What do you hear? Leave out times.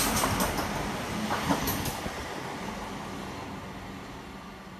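TransPennine Express Class 802 train running past the platform: a steady rumble of engines and wheels on rail.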